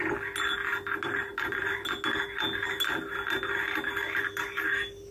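Metal teaspoon stirring honey into tea in a ceramic teacup, clinking lightly against the cup's sides several times a second, then stopping about five seconds in.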